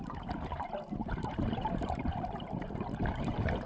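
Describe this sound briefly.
Scuba diver's exhaled bubbles rushing and bubbling up from the regulator past the underwater camera, in long bursts.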